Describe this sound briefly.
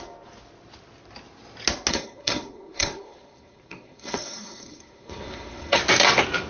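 Bicycle rear-wheel work: light metallic clicks of cone wrenches on the hub.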